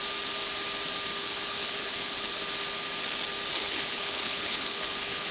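Steady hiss of an open aircraft interphone/radio channel between transmissions, with a faint steady hum of two tones under it.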